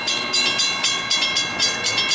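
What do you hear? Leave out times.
A train passes close by.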